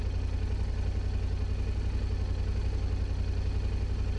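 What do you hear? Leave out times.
Yamaha XSR700's CP2 parallel-twin engine running through an SP Tadao Power Box Full RS full exhaust.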